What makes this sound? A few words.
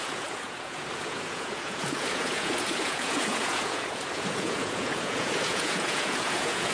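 ocean waves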